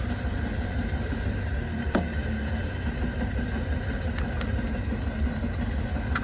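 A steady low hum, like a motor running, with a few faint, light clicks scattered through it.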